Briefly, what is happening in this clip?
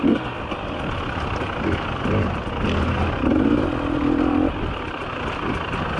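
On-board sound of a 300 cc two-stroke enduro motorcycle engine being ridden slowly, the throttle opening and closing again and again so the engine note keeps rising and falling.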